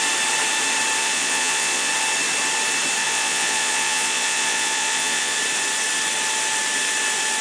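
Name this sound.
air ratchet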